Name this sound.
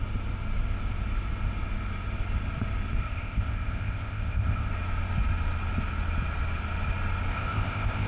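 tractor engine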